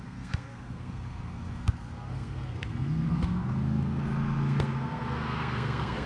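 A car engine grows louder and rises in pitch about two seconds in, then runs steadily to the end, as a car drives past. Over it come several sharp slaps of a volleyball being hit.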